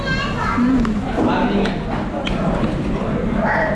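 Indistinct chatter of other people in a restaurant dining room, including children's voices, with a few sharp clicks.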